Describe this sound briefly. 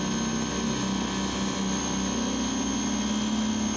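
Electric pressure washer running steadily with a high motor whine, driving a surface cleaner whose water jets hiss and spatter against the deck boards.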